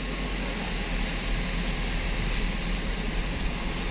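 Steady low rumble of a vehicle driving over a rough, muddy unpaved road.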